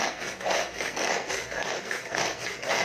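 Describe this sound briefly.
Pull-string manual food chopper worked with quick, evenly repeated pulls of its cord, the blades spinning and chopping garlic cloves in the plastic bowl.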